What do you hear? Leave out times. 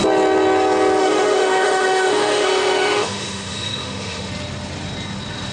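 CSX freight train's diesel locomotives rumbling closer and growing louder.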